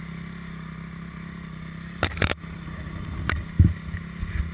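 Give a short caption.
Honda motocross bike engine idling steadily under the rider.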